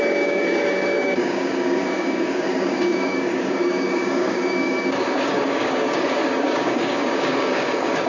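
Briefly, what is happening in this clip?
CleanMate QQ-2 robot vacuum running, heard close up from on top of the machine: a steady whine of its suction fan and brush motors over a rushing noise.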